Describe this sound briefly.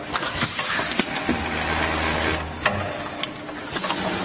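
Spout-pouch filling and capping machine running.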